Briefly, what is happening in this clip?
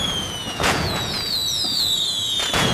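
Fireworks display: repeated bangs and crackling pops.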